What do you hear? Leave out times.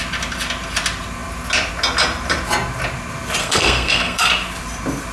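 Wrench work on the bolts holding a tacked steel tube mount under a car: scattered light metal clicks and ticks.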